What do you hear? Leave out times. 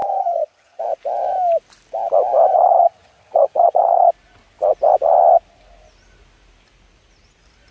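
Spotted dove cooing.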